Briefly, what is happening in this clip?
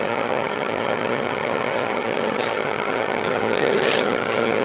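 Köpings verkstad UF10 milling machine running steadily, its motor and spindle drive giving an even mechanical hum.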